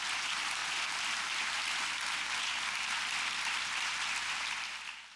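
Audience applauding, a steady dense clatter of many hands clapping that tails off near the end.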